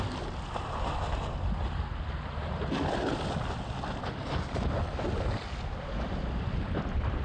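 Wind buffeting the microphone over small waves slapping against a concrete seawall, with a few brief sharp sounds, the loudest about two and a half seconds in.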